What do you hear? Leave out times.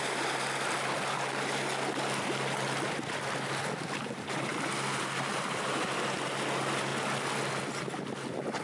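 Sea surf breaking and washing around rocks in the shallows, swelling and easing as each wave comes in and draws back.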